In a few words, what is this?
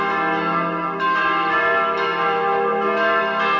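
church bell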